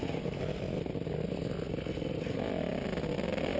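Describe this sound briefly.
Motocross dirt bike engine under way, revving up and falling back again and again as the rider works the throttle around the track, heard through a helmet-mounted camera with heavy wind noise on the microphone.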